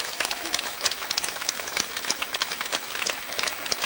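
Audience applauding: a dense, irregular patter of many hand claps.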